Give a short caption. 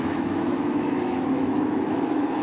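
Race truck engines running on the track in a pack, a loud steady drone whose pitch wavers slightly up and down as they circle.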